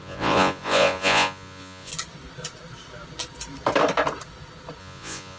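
Clattering knocks of hard objects being handled: three sharp clacks in the first second and a half, then another cluster about four seconds in.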